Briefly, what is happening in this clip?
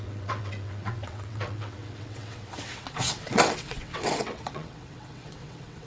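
Camera handling noise.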